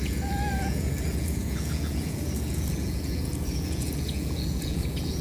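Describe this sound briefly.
Steady low outdoor rumble beside a reedy pond.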